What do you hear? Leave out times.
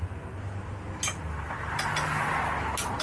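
Handling noise from fitting a motorcycle crash cage.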